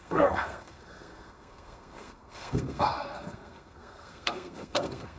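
A man grunting with effort twice as he strains to loosen an over-tightened secondary fuel filter with a wrench, with a few light clicks of the tool near the end.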